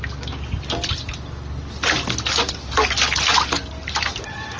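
Live fish thrashing in shallow water in a stainless steel bowl: two short spells of splashing, the louder about three seconds in, with light drips between.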